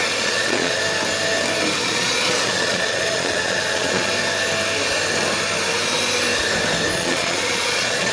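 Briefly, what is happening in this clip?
Electric hand mixer running steadily, its beaters whirring through cake batter as eggs are beaten into creamed butter and sugar.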